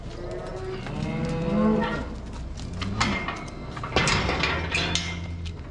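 A cow mooing, one long call that bends up and down in pitch, followed by a few sharp knocks in the second half.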